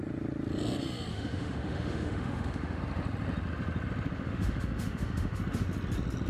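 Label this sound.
motorcycle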